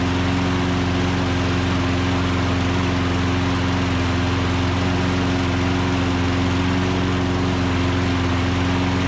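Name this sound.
lawn mower engine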